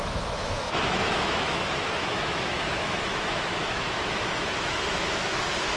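Steady rushing of water pouring over a low-head dam spillway, stepping up in level about half a second in.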